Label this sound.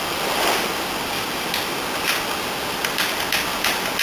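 washer and nut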